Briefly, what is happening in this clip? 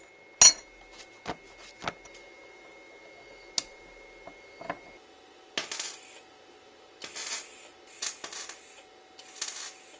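Small steel pistol parts clink and knock against a bench vise.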